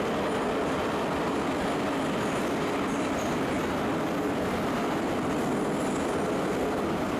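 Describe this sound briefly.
Minsk metro train running through a tunnel, heard from inside the passenger car: a loud, steady running noise of the moving train that holds even throughout.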